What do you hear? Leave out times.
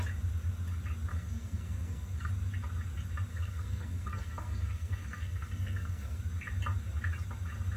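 Thin stream of tap water running from a faucet into a stainless steel sink, with many small scattered ticks and drips, over a steady low hum.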